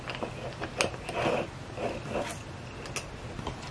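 Light clicks and taps of small plastic dollhouse pieces being handled: a miniature vanity's folding mirror wings closed and tiny accessories set down on it, with soft rustling between. A few sharp clicks stand out, one about a second in and another just after three seconds.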